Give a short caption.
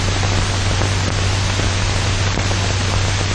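Steady hiss and low hum of an old optical film soundtrack, with a few scattered soft clicks.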